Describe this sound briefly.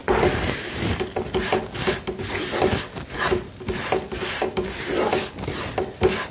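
A spatula scraping and stirring a thick, sticky mix of sesame seeds, crushed peanuts and jaggery syrup around a nonstick pan in quick, uneven strokes. The mixture is cooking down and starting to bind together into a mass for sesame laddus.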